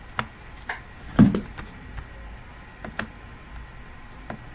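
Computer mouse clicking: faint, irregularly spaced clicks, with one slightly heavier click about one and a half seconds in.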